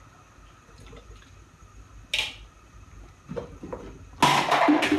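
Thick sauce simmering in a pan: mostly quiet with a few small pops and plops, then a sudden loud spell of bubbling and spluttering about four seconds in.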